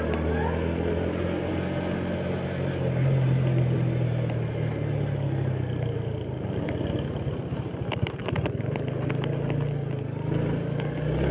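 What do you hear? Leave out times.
Small motorcycle's engine running under way, its pitch rising and falling as the throttle changes.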